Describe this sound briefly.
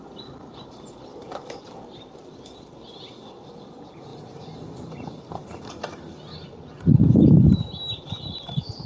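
Small songbirds chirping faintly and sporadically at a feeder over a low breezy background.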